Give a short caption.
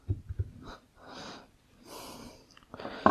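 Several sharp knocks and clunks of metal engine parts and tools being handled on a scooter engine case.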